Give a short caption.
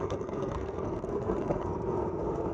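Motorcycle engine running steadily while riding, with wind noise over the microphone.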